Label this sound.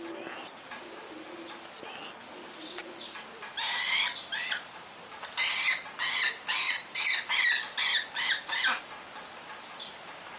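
falcon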